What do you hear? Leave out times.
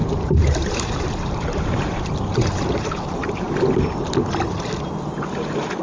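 Small boat on a pond being worked.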